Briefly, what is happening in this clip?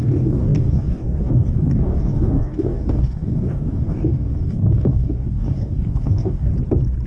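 Steady wind noise on the microphone, with small waves lapping against a kayak's hull in many short splashes and knocks.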